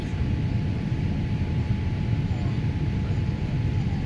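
Steady low rumble of engine and airflow noise inside a Boeing 787 Dreamliner's passenger cabin on final approach, with a faint steady whine above it.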